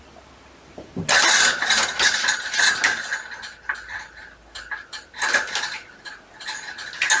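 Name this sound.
cat toy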